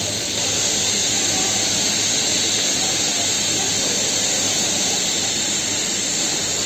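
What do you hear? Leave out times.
Steady outdoor hiss of city and railway background noise, with a faint low hum underneath.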